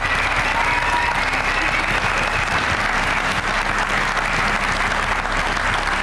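Studio audience applauding.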